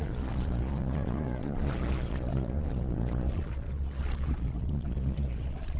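Strong wind buffeting the microphone, a steady low rumble, with ocean chop splashing against a kayak now and then.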